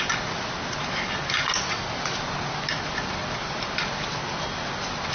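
Scattered light clicks and taps of a circuit board with heatsinks and its small screw hardware being handled. A sharp double click about one and a half seconds in is the loudest.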